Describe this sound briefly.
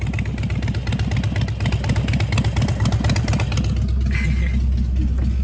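Harley-Davidson V-twin motorcycle engine running at low speed on a loose dirt road, growing steadily louder as the bike approaches.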